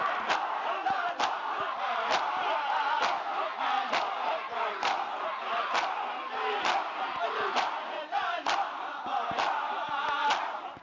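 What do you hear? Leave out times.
A crowd of mourners doing matam.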